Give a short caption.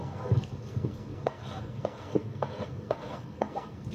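Eating sounds: chewing and scattered short clicks and knocks like utensils on dishes, over a steady low hum.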